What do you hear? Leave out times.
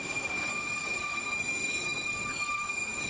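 Narrow-gauge train's steel wheels squealing steadily against the rails as the cars round curves, over the running rumble of the train.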